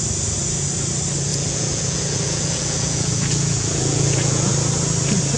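A steady low engine hum, a little louder about four seconds in, with a constant high-pitched hiss above it.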